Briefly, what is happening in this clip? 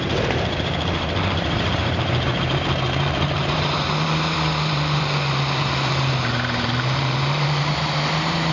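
Ford 9000 tractor's turbocharged diesel engine pulling a sled under full load.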